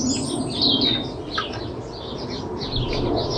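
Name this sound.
birds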